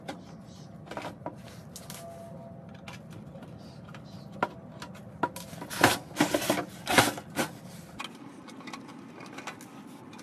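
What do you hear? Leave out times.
A VCR being taken apart by hand: a screwdriver turns out the case screws and the cover is worked off. The result is irregular clicks, scrapes and rattles of the casing, with a few sharp single clicks.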